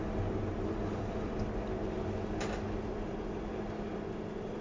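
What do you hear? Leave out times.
Car engine running with road noise, heard inside the cabin as the car drives up and slows to a stop, with a few scattered clicks and knocks.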